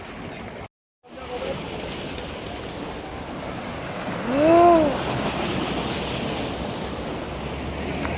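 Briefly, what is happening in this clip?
Sea waves washing against a rocky shore.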